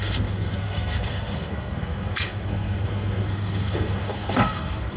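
A kitchen knife slicing through a pan-fried pigeon breast held in metal tongs on a wooden cutting board, a quiet scraping cut, with two sharp knocks on the board, about two and a half and four and a half seconds in. A low steady hum runs underneath.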